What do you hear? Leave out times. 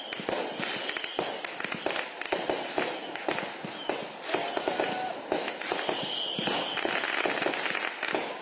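Consumer-grade aerial repeater fireworks firing in a rapid, nearly continuous barrage of launches, bursts and crackling, with short high whistling tones now and then.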